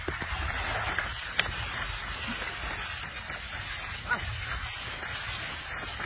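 Muddy water splashing and sloshing as a pair of oxen and a plough wade through a flooded rice paddy, with two short sharp clicks, the louder about one and a half seconds in.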